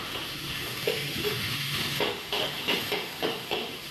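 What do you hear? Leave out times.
Shallots and garlic sizzling in hot oil in a metal wok, with a spatula scraping and clicking against the pan at an irregular pace as they are stirred. The aromatics are being sautéed until fragrant.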